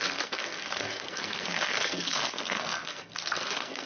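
A crinkly foil wrapper being torn open and peeled off a small fuzzy toy figure by hand: continuous crinkling and crackling.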